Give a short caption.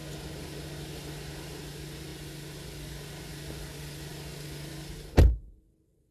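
A steady low hum.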